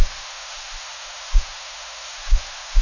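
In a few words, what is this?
footsteps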